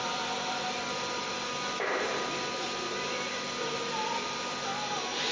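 CNC router machining center with a disc-type automatic tool changer running: a steady mechanical hum with several whining tones, some shifting in pitch later on, and one sharp knock about two seconds in.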